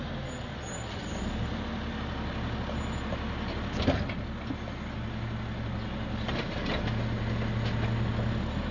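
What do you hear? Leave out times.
Automated side-loader garbage truck at work.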